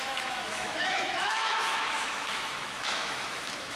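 Shouting voices echoing in an ice hockey rink, over the scrape of skates on the ice and a few clacks of sticks and puck.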